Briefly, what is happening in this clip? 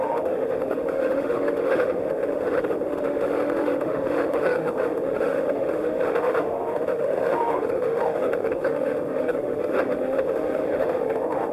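Quad (ATV) engine running steadily while the quad is ridden along a dirt trail.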